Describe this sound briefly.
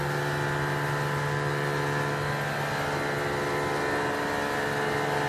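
V-fold tissue folding machine running: a steady mechanical hum with several constant tones, unchanging throughout.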